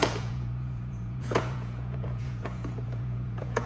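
Toy fishing-game pieces clicking and knocking: two sharp knocks right at the start, another about one and a half seconds in and one near the end, with a few fainter ticks between.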